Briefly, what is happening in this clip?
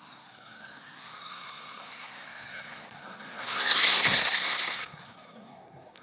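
Electric motor of a radio-controlled toy car whining up and down in repeated bursts as it speeds up and slows, about six bursts, with gritty tyre noise on rough tarmac.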